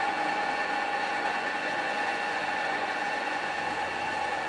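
Horizontal metal-cutting bandsaw running, its blade cutting into a thick-walled steel tube (90 mm across, 5 mm wall): a loud, steady sawing noise with a high whine.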